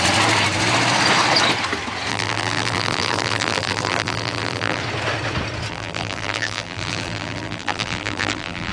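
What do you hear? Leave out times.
A Jeep engine running steadily at low speed as the Jeep crawls over loose rock, with a low drone and scattered knocks and crunches of rock under the tyres.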